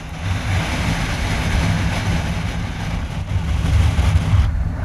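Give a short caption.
Wind buffeting the microphone over a low, steady engine idle.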